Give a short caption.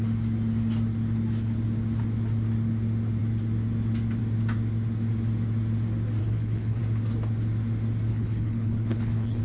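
Cabin noise of a Boeing 777-300ER taxiing on its GE90-115B engines at idle thrust, heard from inside the cabin: a steady low drone with two constant deep tones. A few faint clicks sound over it.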